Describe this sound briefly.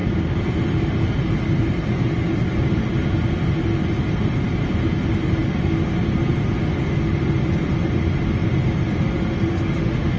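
Steady jet airliner cabin noise heard from a window seat: a constant low rumble of engines and airflow, with a few faint steady tones above it.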